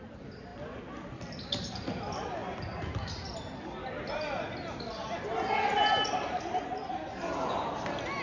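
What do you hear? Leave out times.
Basketball game in a gymnasium: a ball bouncing on the hardwood floor and players' footfalls amid the steady talk of spectators.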